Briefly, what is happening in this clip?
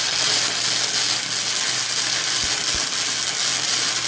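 Hobart Handler 125 flux-core wire-feed welder laying a bead on steel angle iron.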